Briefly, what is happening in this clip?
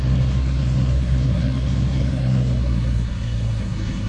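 Car exhaust at a raised idle shortly after start-up, heard from just behind the tailpipe.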